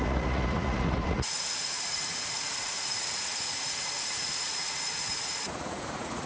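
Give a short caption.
Aircraft engines running on an aircraft carrier's flight deck.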